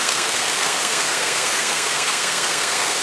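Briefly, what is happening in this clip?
Small mountain-stream waterfall, water falling in two strands over rocks and splashing into a shallow pool: a steady, even rushing that does not change.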